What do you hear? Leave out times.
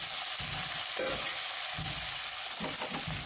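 Sliced onions and garlic sizzling in hot oil in a non-stick kadai, stirred with a wooden spatula that now and then knocks and scrapes the pan.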